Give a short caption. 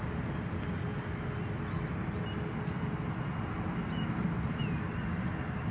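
Steady rumble of a jet airliner landing and rolling out on the runway.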